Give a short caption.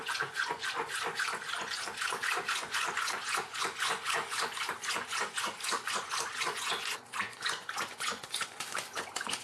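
A wire whisk beating water in a plastic bucket.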